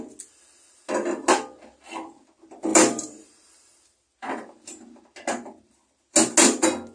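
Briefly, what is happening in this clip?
Pliers clicking, tapping and scraping against a microwave oven's sheet-metal cabinet in an irregular string of short knocks while a part of the turntable motor mounting is pried loose.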